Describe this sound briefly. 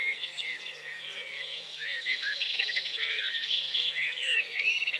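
A dense chorus of small birds chirping, with many quick overlapping calls rising and falling in waves. A steady low hum sits underneath.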